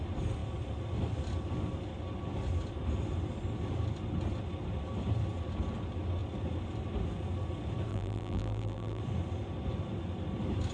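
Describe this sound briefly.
Running sound of a JR West KiHa 120 series diesel railcar: its diesel engine and wheels on the rails make a steady rumbling noise with no sharp events.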